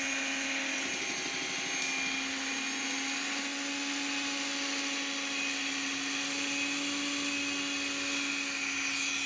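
Electric hand mixer running steadily at low-to-medium speed, its beaters whisking thick whipped egg batter in a plastic bowl as flour is added. It gives a steady motor hum at one unchanging pitch.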